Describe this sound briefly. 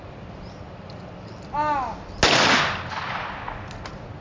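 A trap shooter's short shouted call.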